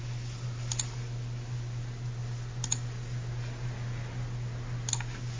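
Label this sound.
clicks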